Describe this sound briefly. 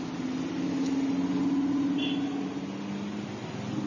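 A Lamborghini supercar engine running low in pitch as it drives past.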